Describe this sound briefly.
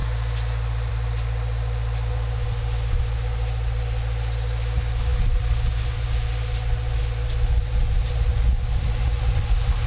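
John Deere four-cylinder turbodiesel engine running steadily under load, driving a 1200 gpm center-pivot irrigation pump at 40–45 psi, heard as a distant steady drone from about a quarter mile away.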